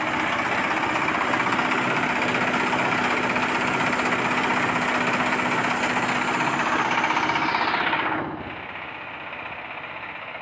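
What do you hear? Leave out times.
Hammer mill grinding corn into meal, driven by a 24 hp single-cylinder diesel engine running steadily.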